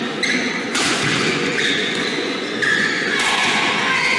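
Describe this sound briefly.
Badminton rally: repeated sharp racket strikes on the shuttlecock, mixed with players' footfalls and lunges on the court mat.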